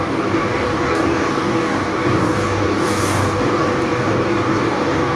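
Puris deep-frying in hot oil in a kadhai: a steady sizzle with a thin, even hum from an induction cooktop beneath it.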